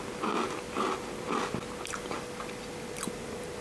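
A person chewing a mouthful of Domino sandwich biscuit with a Turkish pepper (salmiak) filling: four soft, faint chews about half a second apart, then only small faint mouth sounds.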